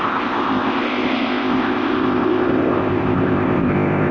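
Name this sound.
jet aircraft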